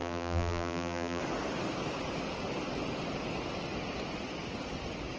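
Steady wash of sea surf and wind, with a few short low thumps near the start and near the end.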